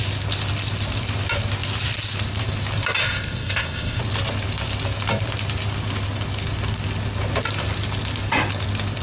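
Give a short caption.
Thin beef slices sizzling in butter and oil in a stainless-steel frying pan, a steady high sizzle. It is broken now and then by a few sharp clinks of the tongs against the pan as the slices are lifted out.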